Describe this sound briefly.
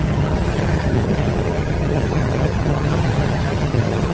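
Street traffic on a bridge: car and minibus engines running and passing in slow-moving traffic.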